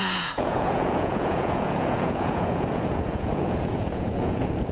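A short cry from a person, falling in pitch, cut off about half a second in. Then loud wind buffeting a helmet camera on a moving motorcycle, with the motorcycle's engine running underneath.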